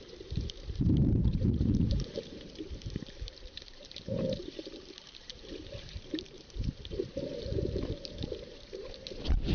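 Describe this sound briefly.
Muffled water gurgling and sloshing picked up underwater, mostly a low rumble.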